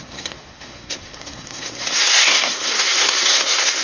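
Honeycomb tissue paper (Magnolia Doo-Bee-Pops) crinkling and rustling as it is handled and opened out. The rustling starts about two seconds in, after a faint stretch with a few small ticks.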